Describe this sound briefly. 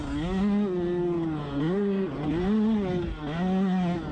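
Motocross bike engine being ridden round a dirt track, revving hard and easing off again and again.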